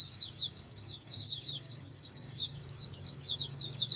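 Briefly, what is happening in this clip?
A flock of caged white-eyes (pleci) singing together, a dense, unbroken chorus of many rapid, high chirping notes overlapping.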